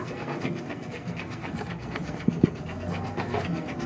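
Quick, even panting breaths run throughout, with one sharp click about two and a half seconds in, while hands handle the taped wires of a switch.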